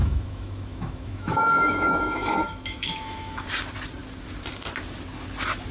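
A steel rear brake drum is pulled off the hub and set down: metallic clanks, a short ringing clatter about a second in, then a few light knocks.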